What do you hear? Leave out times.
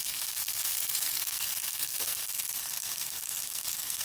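Soy-glazed eggplant slices sizzling in a hot cast-iron skillet, with a few clinks of metal tongs as they are turned.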